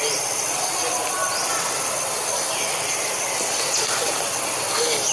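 Steady, high-pitched drone of forest insects, with two short calls that slide down in pitch about three and five seconds in.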